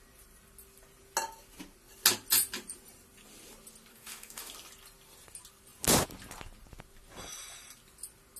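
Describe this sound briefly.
Stainless-steel pan, wooden spatula and mesh strainer clattering as boiled noodles are scraped out of the pan into the strainer.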